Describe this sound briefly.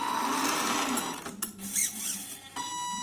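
Tamiya 1/14 Knight Hauler RC tractor truck driving, its electric motor and geared drivetrain whining in a series of runs that stop briefly about half a dozen times. The pitch rises and falls as the truck speeds up and slows down.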